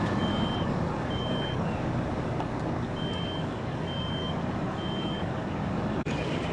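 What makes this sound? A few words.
backup alarm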